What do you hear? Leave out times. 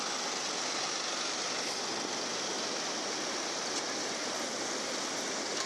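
A 5500 2WD tractor's engine running steadily as it works a front-loader grab bucket, an even noisy drone with no clear changes.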